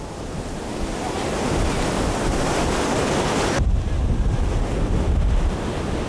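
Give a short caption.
Ocean surf breaking and washing up a sandy beach, with strong wind buffeting the microphone.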